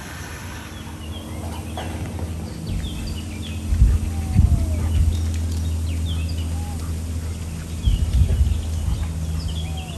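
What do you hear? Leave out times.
Small birds chirping and calling on and off over a steady low hum.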